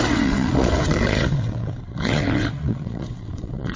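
Dirt bike engine revving as the bike jumps. The pitch drops early on, then the throttle is blipped up and back down a little past two seconds in.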